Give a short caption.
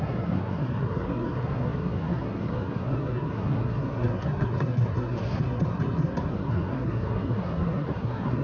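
Desk fan running with a steady whir while someone solders.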